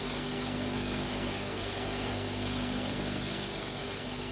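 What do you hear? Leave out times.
Gravity-feed pneumatic spray gun hissing steadily as it sprays paint onto a car body, over a steady machine hum.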